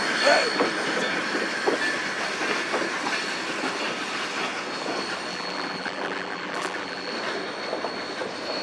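Narrow gauge freight train of empty flatcars rolling away over the rails, wheels clicking at the joints with a thin high steady squeal. The sound slowly fades as the train leaves.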